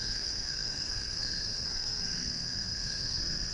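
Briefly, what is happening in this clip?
Steady insect chorus.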